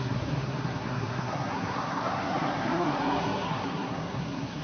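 A motor vehicle's engine running off camera with a low, rapid pulsing, then a rushing sound that swells and fades about halfway through as the vehicle passes.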